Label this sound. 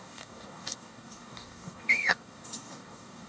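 puppy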